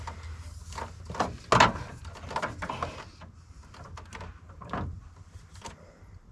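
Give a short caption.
Irregular light knocks and clatter of a rubber hose being handled and pushed down among the engine's fuel injection pump parts.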